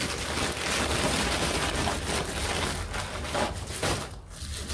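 Plastic mailer bag and plastic wrapping rustling and crinkling as a hand rummages inside and pulls out wrapped silicone molds, with two short sharp taps about three and a half and four seconds in.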